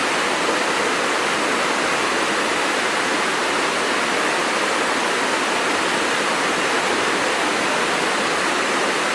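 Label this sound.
waterfall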